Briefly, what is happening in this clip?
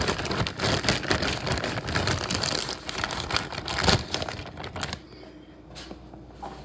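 Zip-top plastic bag holding raw chicken leg quarters and dry seasoning being handled and shaken to coat the chicken.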